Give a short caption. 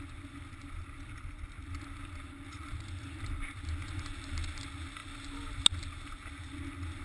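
Mountain bike descending a loose, rocky trail: tyres rolling over stones in a steady low rumble.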